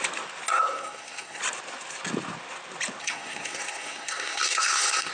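A soapy wash mitt scrubbing a chrome wheel: wet rubbing and small clicks throughout. There is a sharp tap that rings briefly about a second in, and a louder wet swishing near the end.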